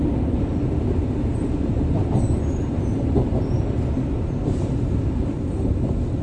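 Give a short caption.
Steady low rumble of a passenger train heard from on board as it runs through a station yard.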